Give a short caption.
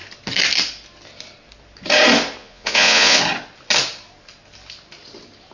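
Craft materials being handled close to the microphone: several loud rustling, scraping bursts.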